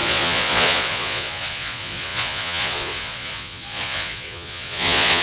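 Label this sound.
rooster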